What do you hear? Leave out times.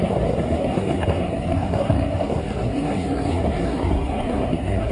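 Wind buffeting the microphone of a camera mounted on a moving bicycle: a steady low rush of wind noise.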